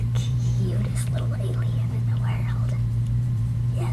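A girl whispering or speaking very softly in short fragments, over a steady low electrical hum that is the loudest thing throughout.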